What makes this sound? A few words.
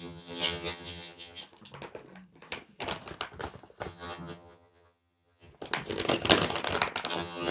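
crinkling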